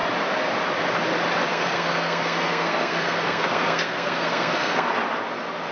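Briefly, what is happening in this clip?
Kobelco 350 excavator's Hino J08 six-cylinder diesel running steadily under load as the machine swings and works its bucket, with sharp knocks now and then.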